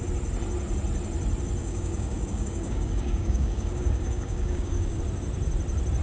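Insects trilling steadily at a high pitch over a constant low rumble, with a sharp click near the end.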